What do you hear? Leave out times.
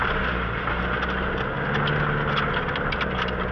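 Off-road vehicle's engine heard from inside the cab while it crawls over rough ground, its pitch rising and falling in steps as the throttle and gear change, with the body knocking and rattling over bumps.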